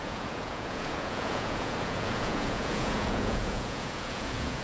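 Ocean surf rushing against a rocky shore: a steady, loud wash of sea noise that swells a little about two to three seconds in.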